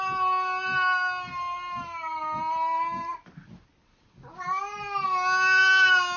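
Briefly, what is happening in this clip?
A cat yowling.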